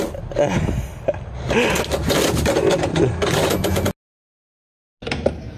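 A glossy paper flyer rustling and scraping as it is pushed through a metal door mail slot, with the slot's flap rattling. It cuts off to silence about four seconds in, and a short thump follows near the end.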